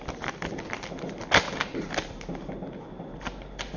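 Crinkling and crackling of a plastic ice-cream wrapper being unfolded and handled, a quick run of small crackles with one louder crackle about one and a half seconds in.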